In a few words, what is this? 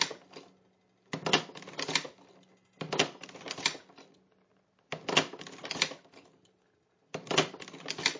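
sewing machine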